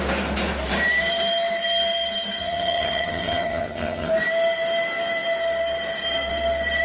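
Narrow-gauge steam locomotive moving off, with steam hissing and exhausting. About a second in, its steam whistle sounds a long, steady blast, and a second long blast follows about four seconds in.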